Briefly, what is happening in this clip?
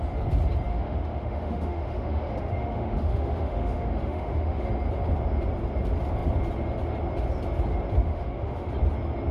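Cabin noise of a Mercedes-Benz eCitaro G articulated electric bus under way: a steady low rumble of tyres and chassis with a faint steady high tone, and a few short knocks and rattles as it rides over the road.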